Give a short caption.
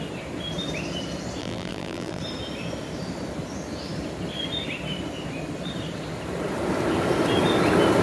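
Outdoor nature ambience in several abruptly changing stretches: a steady rushing noise like flowing water.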